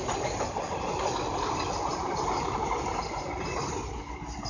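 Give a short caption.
ICF passenger coaches of an express train running past at close range, with a steady, dense noise of wheels on the rails.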